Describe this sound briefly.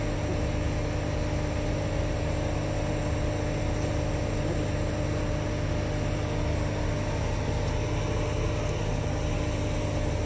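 Engine of the machine lifting the sailboat running steadily with a low drone.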